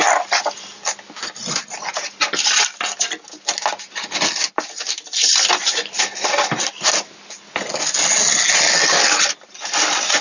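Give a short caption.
Cured resin-soaked paper towels and release film being peeled and torn off a fiberglass-and-balsa laminate.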